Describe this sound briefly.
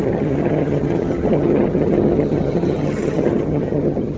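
Wind rushing over the microphone of a camera on a moving motorbike, with the bike's engine and road noise underneath.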